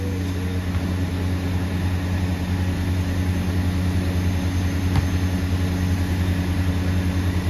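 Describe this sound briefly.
A motor running steadily, giving a low, even hum, with a few faint thuds of a basketball bouncing on concrete.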